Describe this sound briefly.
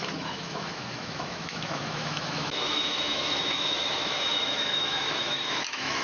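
Large pot of chicken masala for biryani cooking over a strong flame: a steady sizzling, bubbling rush.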